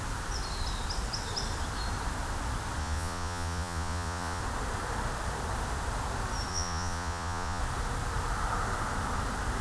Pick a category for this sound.
Soundscapes > Nature